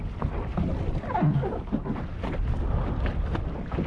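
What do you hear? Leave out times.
Water splashing and slapping along the hull of a Sunfish sailing dinghy under sail, with wind buffeting the microphone.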